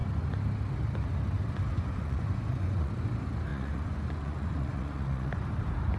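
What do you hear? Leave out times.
2016 Volkswagen Jetta Hybrid standing switched on, giving a steady low hum.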